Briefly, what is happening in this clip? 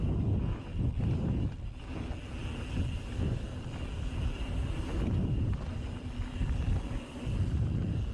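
Mountain bike rolling down a dirt trail: uneven, gusting rumble of wind on the microphone mixed with tyre and frame rattle over the trail surface, with a steady high buzz underneath.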